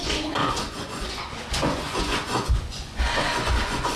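Kitchen items being handled: about half a dozen scattered knocks and clicks with rubbing between them, as things are picked up and set down.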